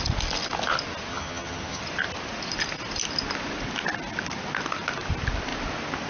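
A Shiba Inu's paws on asphalt as it walks up close: light, irregular clicks and scuffs of its claws and pads.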